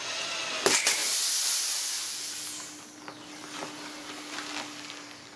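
Cordless drill boring through a small pneumatic tire's tread, then a loud hiss of air escaping through the fresh hole, dropping in pitch and fading over about two seconds as the tire deflates. The hiss sounds to the driller as if an inner tube is inside.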